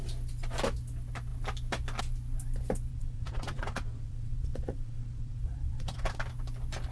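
Scattered small clicks and taps of crafting supplies being handled and set down on a desk: a clear acrylic stamping block and small plastic Altenew mini ink pad cases, with a sharper knock about half a second in. A steady low hum runs underneath.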